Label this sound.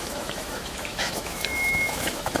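whistle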